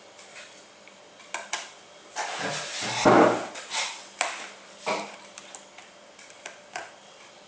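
Precision screwdriver working the screws of a laptop's hard-drive bracket: scattered light clicks and scrapes of metal on metal, with a louder knock about three seconds in.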